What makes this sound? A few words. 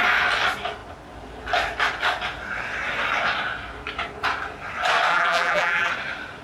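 RC car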